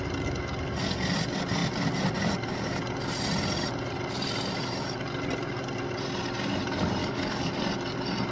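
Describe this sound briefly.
Wood lathe motor running with a gouge cutting the spinning walnut crotch bowl blank.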